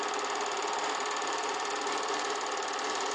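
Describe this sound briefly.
8mm film projector running: a steady mechanical whirr with a fast, even rattle of the film advancing.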